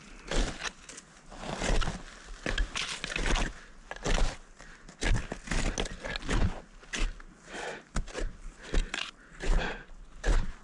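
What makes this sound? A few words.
footsteps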